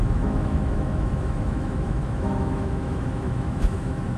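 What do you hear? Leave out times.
Ship engines running with a steady low rumble and a few faint steady tones over it.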